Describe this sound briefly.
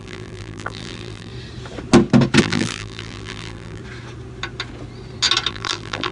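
Cordless impact wrench run in short, loud bursts on the airbag mounting nuts.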